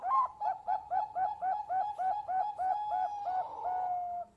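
Zebra dove (Bangkok-bred perkutut) singing: a quick run of about a dozen short coos, about three a second, ending in one longer, slightly falling note.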